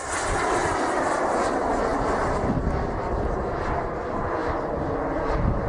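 Gas-turbine engines of radio-controlled Sukhoi Flanker model jets flying overhead: a steady jet whine and rush. The highest hiss thins out after the first second or so.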